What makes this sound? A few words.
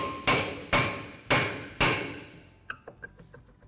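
hammer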